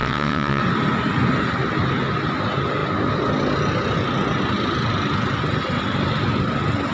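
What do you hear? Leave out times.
Dense rush-hour city traffic on a multi-lane road, a steady wash of engines and tyres from many vehicles.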